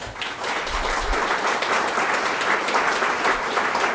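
Audience applauding, the clapping swelling over the first half second and then holding steady.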